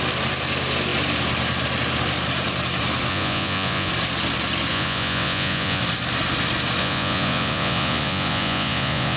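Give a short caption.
Riding lawn mower's engine running steadily while mowing.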